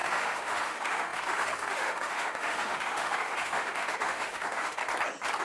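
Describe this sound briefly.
Indoor audience applauding steadily.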